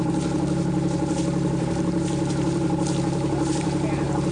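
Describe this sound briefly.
A boat's engine running steadily underway, a constant drone with several steady low tones.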